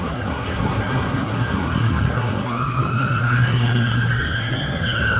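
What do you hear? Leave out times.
Emergency vehicle siren.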